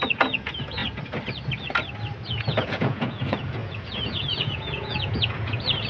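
Chickens peeping inside a bamboo coop: a steady run of short, high calls, each falling in pitch, several a second.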